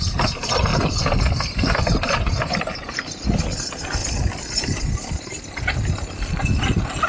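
Donkey cart rolling close by: a low, uneven rumble from the cart's wheels with scattered clicks and rattles from the cart and the donkey's hooves.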